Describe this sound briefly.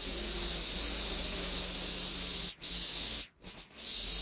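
String trimmer spinning its line against grass along a path edge, a steady hissing whir that breaks off abruptly several times.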